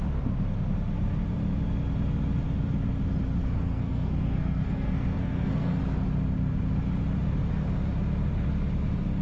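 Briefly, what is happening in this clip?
BMW GS motorcycle engine running on a mountain downhill ride, with wind noise.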